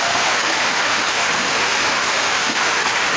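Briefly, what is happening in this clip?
A large hall audience applauding.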